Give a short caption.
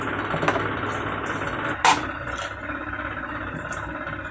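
A few light clicks.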